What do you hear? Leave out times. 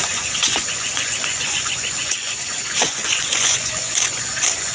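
Long-handled oil palm harvesting chisel chopping into the stalk of a fruit bunch on a young palm.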